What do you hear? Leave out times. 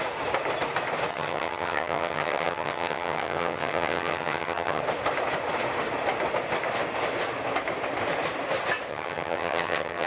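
Electric commuter train approaching and running past, its wheels clicking rapidly over the rail joints.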